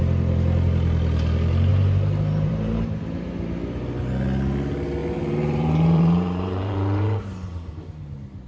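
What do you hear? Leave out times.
Pickup truck engine idling.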